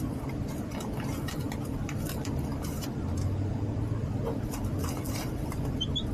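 Baby chicks in a brooder pecking and scratching, heard as faint irregular ticks and taps, with a couple of short soft peeps near the end.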